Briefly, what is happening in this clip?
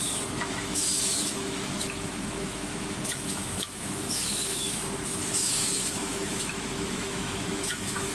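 Automatic pine-panel drilling and dowel-inserting machine running.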